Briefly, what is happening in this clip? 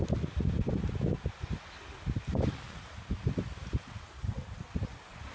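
Wind buffeting a handheld phone's microphone in irregular gusts.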